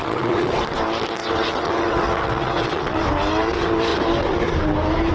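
Drift car's engine held at high revs, its pitch wavering up and down as the rear tyres spin and squeal through a smoky slide.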